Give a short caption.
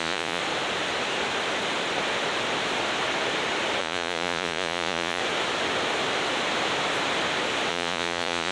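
Steady rushing roar of distant ocean surf breaking, an even wash of noise with no distinct swells or crashes.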